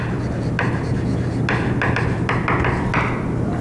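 Chalk writing on a blackboard: a quick, irregular run of sharp chalk taps and short scratching strokes as a word is written.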